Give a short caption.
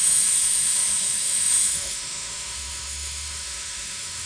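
Compressed air hissing from an inflator into an open valve stem, filling a UTV tire to seat its bead.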